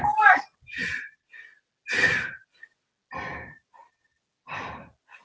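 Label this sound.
breathing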